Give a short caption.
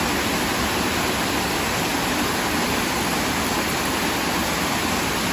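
Heavy rain pouring steadily, an even hiss without changes.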